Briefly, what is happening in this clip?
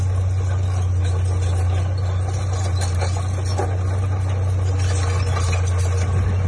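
Diesel engine of heavy earthmoving equipment running steadily with a deep, constant drone, its pitch unchanging throughout.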